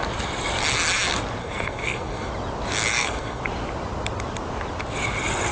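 Spinning fishing reel being cranked in three bursts, its gears and line roller whirring as the line is wound in on a hooked fish.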